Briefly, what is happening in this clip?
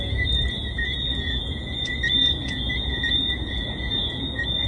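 Night-time insect chorus: a steady, continuous high trill at two pitches, over a low steady rumble.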